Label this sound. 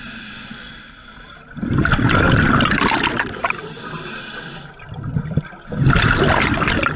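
scuba regulator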